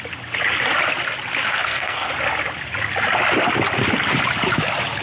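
Water sloshing and splashing as people wade and stir a shallow muddy pool by hand, with a few louder splashes about three and a half seconds in.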